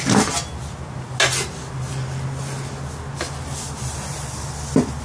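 A disassembled Disston handsaw being handled on a workbench: four short knocks as the loose wooden handle and the bare steel blade are picked up and set down, the third one faint, over a low steady hum.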